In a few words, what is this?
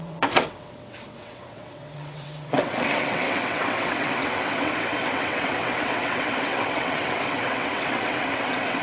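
washing machine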